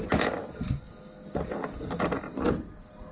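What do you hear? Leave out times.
3D-printed plastic mast gate piece being pressed and snapped into a metal mast's sail track: a series of scattered plastic clicks and scrapes.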